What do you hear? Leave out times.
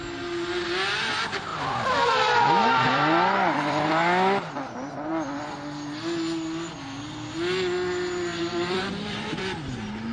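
BMW E36 drift car's engine revving hard, its pitch swinging up and down again and again as the throttle is worked through the slides, with tyre squeal.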